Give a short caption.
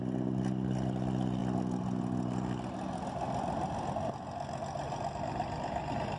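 A heavy engine running steadily, with the rush of breaking surf.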